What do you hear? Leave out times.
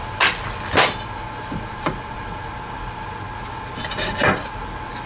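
A metal rafter square and a wooden yardstick being set down and shifted on a wooden workbench: five short clinks and knocks.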